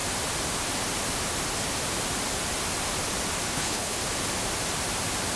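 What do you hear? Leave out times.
Television static: a steady, even hiss of white noise, heaviest in the high treble.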